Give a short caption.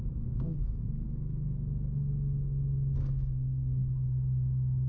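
Infiniti G37x's 3.7-litre V6 heard from inside the cabin while driving.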